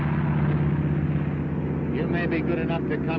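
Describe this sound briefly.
Single-engine propeller aircraft running steadily in flight.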